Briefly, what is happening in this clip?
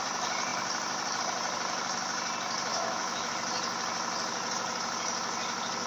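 Electrolux Turbo Economia 15 kg (LTD15) top-loading washing machine in its spin cycle: the basket spins at speed with a steady motor hum and whine.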